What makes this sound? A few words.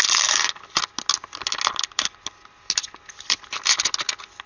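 card pack wrapper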